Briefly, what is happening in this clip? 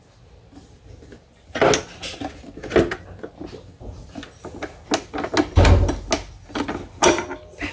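Scattered clicks and knocks from handling a stand mixer: the metal dough hook and the tilt-head being fitted, lowered and raised over the stainless steel bowl.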